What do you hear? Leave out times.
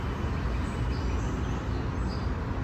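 Small birds chirping over and over, with a few short trills, above a steady low rumble of background noise.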